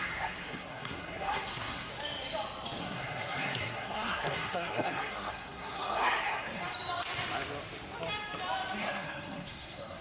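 A basketball game on a hardwood court in a large sports hall: the ball bouncing as it is dribbled, short high squeaks, and players' voices calling out.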